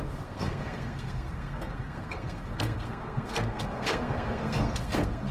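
A sheet-metal box made from an old welder's case knocking and clanking about five times as it is handled and fitted into place, the sharpest knocks just after the start and near the end, over a low steady rumble.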